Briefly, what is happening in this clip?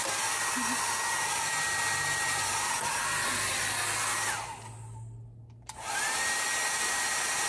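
Handheld hair dryer blowing with a steady rush of air and a thin whine.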